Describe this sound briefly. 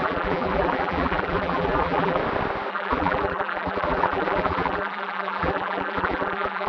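Propeller and motor of a radio-controlled model airplane in flight, heard from on board as a steady loud rush with wind buffeting the microphone and a faint steady tone underneath.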